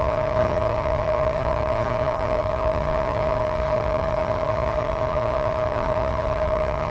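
Vacuum cleaner running steadily with a constant whine. There is a soft low bump about one and a half seconds in.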